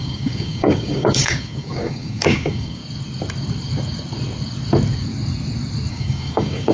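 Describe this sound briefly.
Steady night chorus of crickets, a high pulsing trill.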